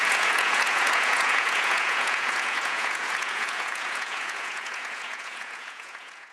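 A roomful of people applauding, a dense steady clapping that fades over the last couple of seconds and then cuts off.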